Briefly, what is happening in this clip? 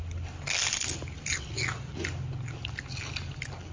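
A baby monkey biting and chewing a crisp fried cracker up close: a string of sharp crunches, about five louder bites among smaller crackles of chewing.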